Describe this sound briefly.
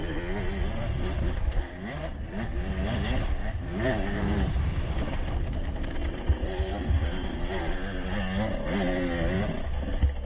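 Enduro dirt bike engine running under load, its revs rising and falling over and over as the throttle is opened and eased on a rough trail.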